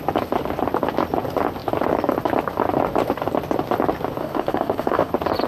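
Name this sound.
rain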